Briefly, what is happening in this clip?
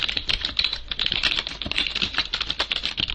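Fast computer-keyboard typing.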